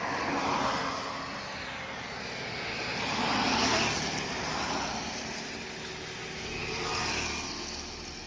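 Traffic passing on a road: vehicles' tyre and engine noise swells up and fades away several times.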